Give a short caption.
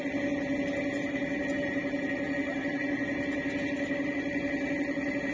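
Steady drone of a river boat's engine running at constant speed, heard from on board, with a few steady tones over a wash of noise.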